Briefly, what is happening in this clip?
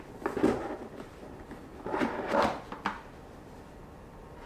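A small black gift box being handled and its lid worked off.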